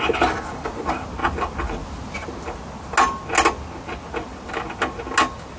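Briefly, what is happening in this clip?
Irregular small clicks and light taps of tools and metal and plastic parts being handled while working inside a Tower air fryer, some knocks sharper than others.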